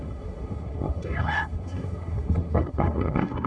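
Wind buffeting the microphone over a steady low rumble of skateboard wheels rolling on asphalt, with a short high-pitched shout about a second in.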